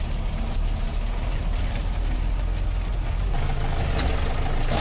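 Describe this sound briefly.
Jeep engine running as it drives over a rough, muddy forest track, a steady low rumble heard from on board, in several clips that cut abruptly from one to the next.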